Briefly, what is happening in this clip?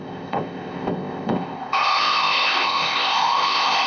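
Portable electric circular saw working timber.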